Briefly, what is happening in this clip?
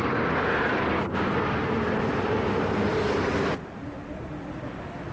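Steady rushing outdoor background noise picked up by a home camcorder's microphone.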